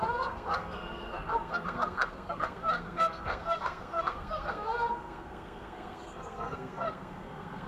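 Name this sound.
goose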